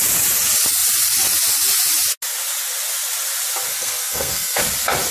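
Chopped onions and whole spices sizzling in hot oil in a nonstick frying pan as they sauté. The sizzle drops abruptly about two seconds in and goes on more quietly, with a few sharp clicks of a wooden spatula stirring near the end.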